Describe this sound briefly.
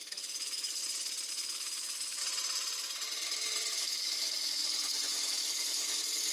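Scattered knocks and clatter as the wood lathe's tool rest is set and tools are handled.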